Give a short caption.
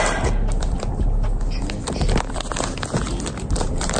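Close handling of a small cardboard jewellery box and its packaging: rustling and crinkling with many small clicks and taps as the lid is opened and the contents are lifted out.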